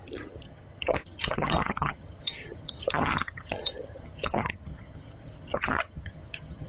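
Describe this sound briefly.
Close-up crunching.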